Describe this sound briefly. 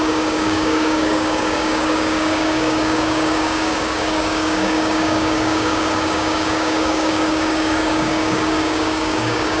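Prife iTeraCare THz health blower running steadily: a hair-dryer-like rush of fan air with a steady hum under it.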